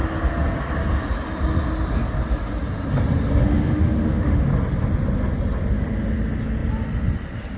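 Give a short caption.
Bombardier Flexity 2 tram passing close by on street track: a steady low rumble of wheels on rail with a humming tone from its electric drive.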